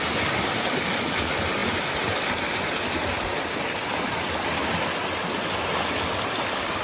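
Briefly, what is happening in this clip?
Swollen, muddy creek rushing fast through a narrow channel: a steady, even rush of churning water.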